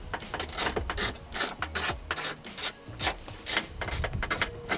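Hand socket ratchet clicking in quick runs, several clicks a second, as a bumper mounting nut is undone.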